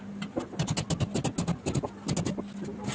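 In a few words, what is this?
hammer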